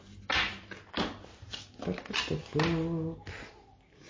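Cards being picked up and gathered off a tabletop: a few quick slaps and swishes of card against card and table, the sharpest about half a second and a second in. Near the end comes a brief murmur from a voice.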